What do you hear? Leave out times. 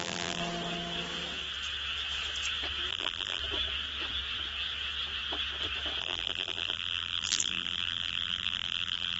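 A faint evening chorus of frogs by the water: a steady high trill throughout.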